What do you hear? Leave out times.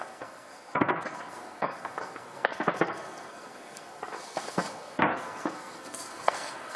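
Fireworks display going off in the distance: irregular bangs throughout.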